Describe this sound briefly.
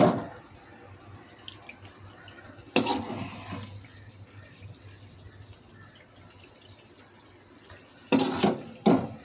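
Steel spoon scooping egg curry and gravy into a plastic bowl, with a handful of sharp, widely spaced clinks and knocks of the spoon against the pot and bowl and soft wet sounds of the gravy between them.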